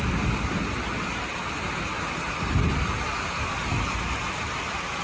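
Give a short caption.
Steady rain hiss.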